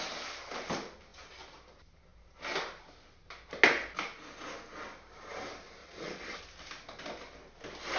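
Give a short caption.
Large cardboard shipping box being handled and cut open: irregular scraping and rustling of cardboard with several knocks.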